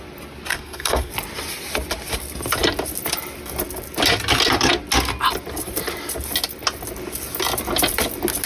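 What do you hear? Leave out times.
Sizzix Big Shot die-cutting machine being cranked, the acrylic cutting plates with a metal die and card passing through its rollers, giving a run of irregular clicks and knocks.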